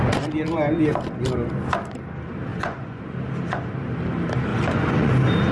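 Knife chopping bell peppers on a plastic cutting board: a handful of sharp, irregular knocks, the last few fainter and further apart.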